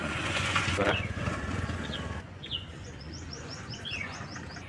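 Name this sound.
pouring oil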